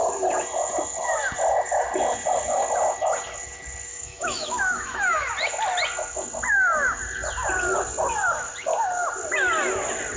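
Wild birds calling: a rapid chattering trill in the first few seconds, then many quick falling whistled notes, over a steady high buzz of insects.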